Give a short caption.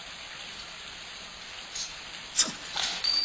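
A steady, even hiss like rain.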